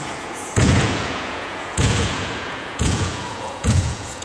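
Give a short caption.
A basketball bouncing on a wooden gym floor: about nine echoing thuds that come closer and closer together, as a loose ball does when it bounces to rest after a shot.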